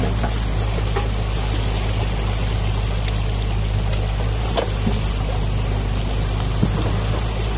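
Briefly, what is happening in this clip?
Muddy water rushing out through a breach in a beaver dam, over the steady running of a New Holland Kobelco E50.2 mini excavator's engine.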